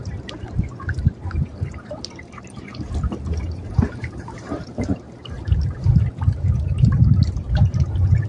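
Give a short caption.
Water trickling and dripping from a natural stone bird bath fountain, falling off its stone slab tiers into the rock-filled basin, with scattered drip clicks.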